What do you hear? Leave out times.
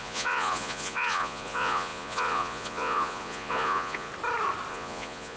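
A crow cawing.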